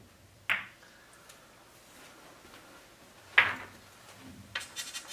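Pool shot: the cue tip strikes the cue ball, and a sharp ball-on-ball clack follows just under a second later. Another sharp clack of a ball comes near three and a half seconds in. In the last second, pool balls give a run of light clicks and rattles as they are handled on the table.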